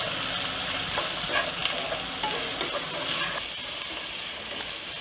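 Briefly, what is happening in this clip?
Shredded cabbage, carrot, beans and peas sizzling as they stir-fry in a pan over high flame, with a wooden spatula stirring and scraping through them and a few short knocks of the spatula against the pan.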